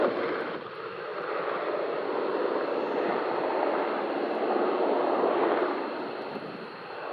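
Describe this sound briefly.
Sikorsky HH-60 Pave Hawk helicopter in flight: its rotor and twin turboshaft engines make a steady noise with a high whine on top.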